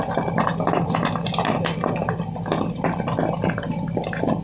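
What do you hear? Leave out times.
Brush fire crackling and popping as it burns through dry undergrowth.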